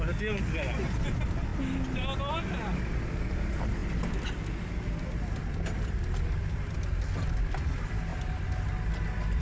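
Steady low engine and road rumble of a vehicle driving slowly over a dirt track, heard from inside the cab. Short stretches of voices come in during the first few seconds.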